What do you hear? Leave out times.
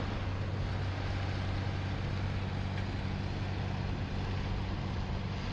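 Ursus 1201 tractor's six-cylinder diesel engine running steadily at an even speed, with a strong low hum.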